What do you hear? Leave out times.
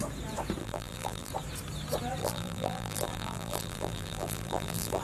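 Chickens clucking.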